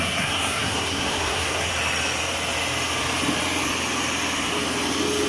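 Massey Ferguson 385 tractor's diesel engine running steadily under load, hauling a heavily loaded sugarcane trolley. A steady whine joins in about four and a half seconds in.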